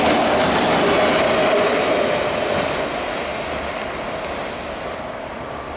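Freight train's rear autorack cars rolling past on the rails, a steady rolling rumble that fades from about two and a half seconds in as the end of the train moves away.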